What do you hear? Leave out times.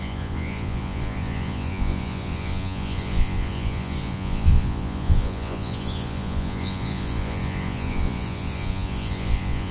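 Outdoor ambience: birds chirping and trilling over a low rumble.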